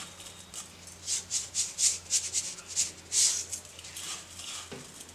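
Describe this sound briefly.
Salt shaken from a shaker into a steel mixing bowl.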